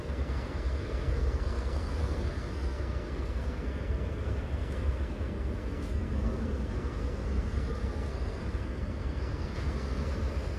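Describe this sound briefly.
Strong storm wind buffeting the microphone over rough surf washing against rocks: a steady rush with a heavy, deep rumble underneath.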